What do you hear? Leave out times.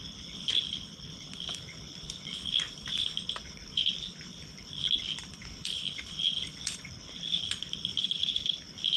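Steady high-pitched chorus of insects, one voice trilling in quick pulses, with scattered sharp pops and crackles from a small wood campfire as it catches and burns up.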